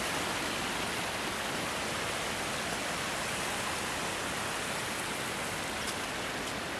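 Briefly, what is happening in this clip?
River water rushing and splashing over granite shoals and small cascades.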